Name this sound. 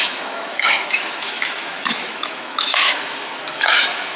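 hockey sticks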